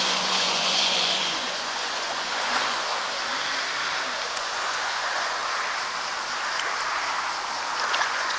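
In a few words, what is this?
jet ski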